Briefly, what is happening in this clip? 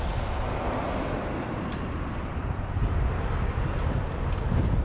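Wind buffeting the microphone of a bike-mounted GoPro 8, with tyre and road noise as the bike rolls along the street.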